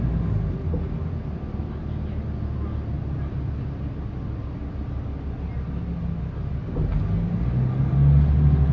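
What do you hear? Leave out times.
A 2005 New Flyer D40LF transit bus running: its Cummins ISL inline-six diesel and ZF Ecomat II automatic transmission, with a whine that rises and falls in pitch.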